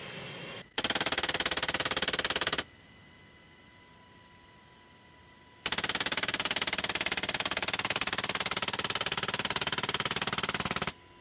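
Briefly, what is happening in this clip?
Belt-fed heavy machine gun fired from a helicopter door in long, rapid bursts with short pauses between them.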